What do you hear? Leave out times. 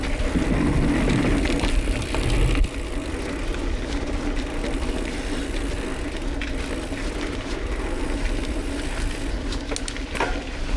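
Mountain bike rolling along a dry dirt trail: a steady rumble of tyres and wind on the mic, with a few brief clicks and rattles from the bike.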